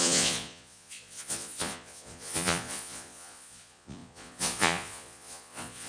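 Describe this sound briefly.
Cardboard packaging being handled on a workbench.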